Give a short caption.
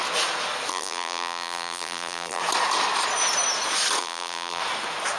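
Tennis rally.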